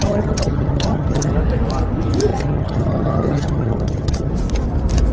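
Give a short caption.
Street ambience heard while walking a city sidewalk: a steady low rumble with faint voices of passers-by, and frequent short clicks and taps from close to the microphone.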